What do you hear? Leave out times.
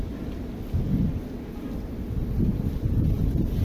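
Wind buffeting the microphone.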